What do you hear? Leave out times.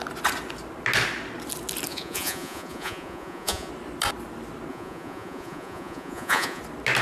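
Hands squeezing and kneading a tub of mixed slime: irregular wet squelches with sharp little pops and clicks, a few of them louder.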